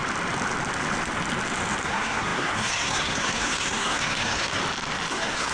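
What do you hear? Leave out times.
Egg and vegetables sizzling on a hot stone over a campfire.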